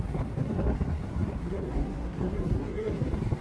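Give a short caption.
A 2019 Mazda MX-5 Miata's four-cylinder engine pulls at a fairly steady pitch under load through a corner, heard from inside the car together with wind and road noise.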